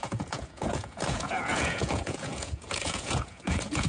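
Clear plastic stretch wrap and packing tape being torn and pulled off a cardboard box, with a run of irregular crinkles, crackles and rips.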